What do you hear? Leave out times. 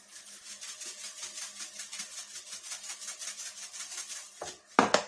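Salt shaken from a plastic container over a pot: a fine, steady rattling hiss pulsing quickly and evenly with each shake.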